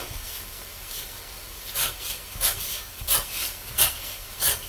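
Black marker drawing on paper in short strokes, a quiet scratch about every two-thirds of a second from about two seconds in.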